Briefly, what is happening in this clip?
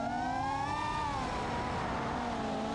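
Geprc Mark 5 FPV quadcopter's brushless motors and propellers whining, the pitch rising and falling as the throttle changes, over a rushing wind noise on the onboard GoPro's microphone.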